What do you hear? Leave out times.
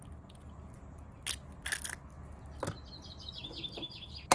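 Eggs being knocked and cracked open over a wooden bowl: scattered sharp taps and shell cracks.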